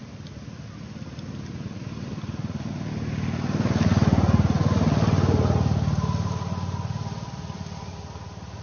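A motor vehicle's engine passing by, growing louder to a peak about four seconds in and then fading away.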